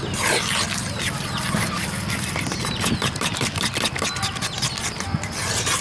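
A metal fork stirring thick flour-and-egg batter in a stainless steel bowl: wet squelching with quick clicks of the fork against the bowl, coming thickest around the middle.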